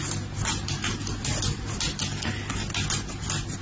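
A cloth rubbing shoe polish onto a carved avocado-stone button: faint, quick scratchy strokes, about three a second. This is the tinting step that darkens the button and makes its relief stand out.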